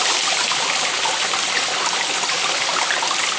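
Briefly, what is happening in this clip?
Shallow stream running over rocks and pebbles, a steady trickling rush of water.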